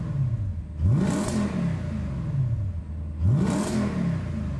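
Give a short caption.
Audi RS4 B8's 4.2-litre V8 through an Armytrix cat-back exhaust, loud and stationary, idling and blipped in sharp free revs. There are three quick revs, a spell at idle, three more.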